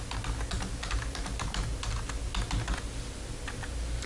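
Computer keyboard keys being typed in a quick, uneven run of about fourteen keystrokes, the length of a short phrase.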